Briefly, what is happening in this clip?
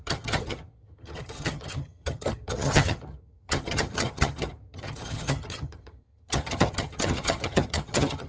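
Manual Hangul typewriter typing.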